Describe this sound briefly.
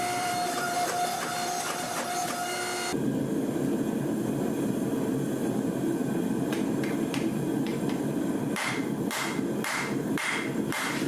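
Hydraulic forging press running with a steady whine while it squeezes a glowing steel billet.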